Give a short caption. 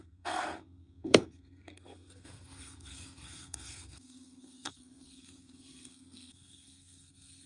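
Household items being handled and set in place: scattered knocks, clicks, scrapes and rustles.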